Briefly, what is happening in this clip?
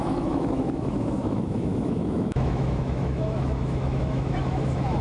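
Steady drone of a small high-wing jump plane's engine and propeller, heard from inside the cabin as it runs at power through takeoff and climb.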